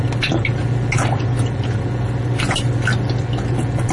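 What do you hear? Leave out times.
American bullfrog splashing in a shallow bowl of water as it feeds on feeder fish.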